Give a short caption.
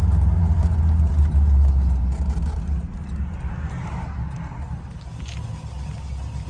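A 1973 Chevrolet Corvette's V8 engine running with a deep, steady exhaust note.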